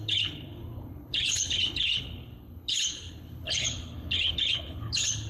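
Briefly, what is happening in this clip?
Budgerigars chirping and squawking.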